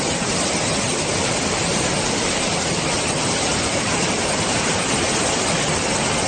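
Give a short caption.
Stream water rushing.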